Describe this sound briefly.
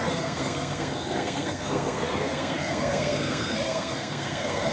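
Handheld gas torch flame running steadily as it is swept over freshly poured epoxy resin to pop the air bubbles.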